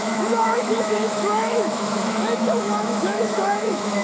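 A pack of Rotax Max 125 karts' single-cylinder two-stroke engines buzzing together, many overlapping engine notes dipping and climbing again in pitch as the revs drop and pick up through a corner.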